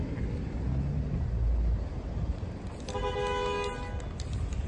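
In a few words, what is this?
car horn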